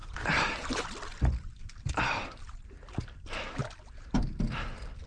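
A big bull red drum thrashing and splashing at the water's surface beside a boat, several separate splashes.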